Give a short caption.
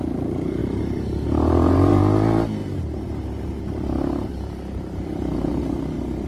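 Trail motorcycle engine running at low speed on a rough dirt lane, the revs rising and falling with the throttle.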